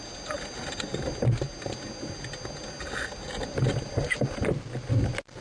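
Irregular knocks and clicks picked up underwater, with a louder knock about one and a half seconds in and a flurry of them later; a faint steady high tone runs underneath, and the sound cuts out for a moment near the end.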